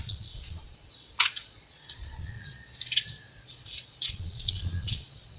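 Close hand-handling sounds of food prep: a few crisp clicks and snaps as small items are picked and peeled by hand, with a plastic bag rustling and low bumps on the wooden table. Birds chirp faintly in the background.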